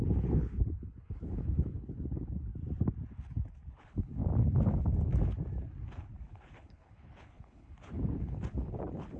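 Wind buffeting the microphone in uneven gusts, easing for a moment about two-thirds of the way in, with the light crunch of footsteps on sandy, gravelly ground.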